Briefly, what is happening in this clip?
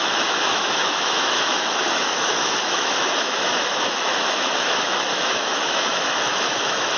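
Small waterfall cascading over smooth rock slabs into a stream: a loud, steady rush of water.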